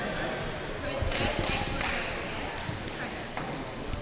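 Dull thuds of bare feet and bodies on judo mats during standing grip-fighting, with a couple of sharper knocks about a second in. Voices echo in a large sports hall.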